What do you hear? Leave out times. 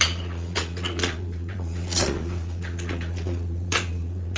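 Metal tools clinking and knocking against a bicycle's bottom bracket and crank as it is worked on by hand.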